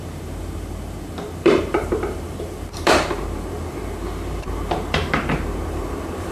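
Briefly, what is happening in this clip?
Kitchen things being handled and set down: a handful of short sharp knocks and clacks.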